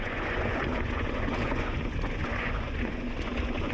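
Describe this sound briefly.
Mountain bike descending a dry, rocky dirt trail: the tyres roll and clatter over loose stones and rock steps while the bike rattles, with wind on the chest-mounted microphone.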